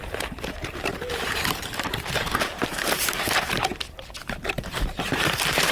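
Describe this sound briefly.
Paper and cardboard packaging rustling and crinkling in irregular bursts as a reel box is opened and its paper inserts are pulled out.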